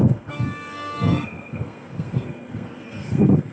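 A vehicle horn sounds once, held for about a second, among stranded traffic. A faint high beep comes and goes, and several low thumps break in, the loudest near the end.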